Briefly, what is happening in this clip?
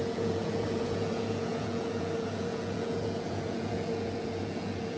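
Maytag frost-free refrigerator running: a steady mains hum from the compressor.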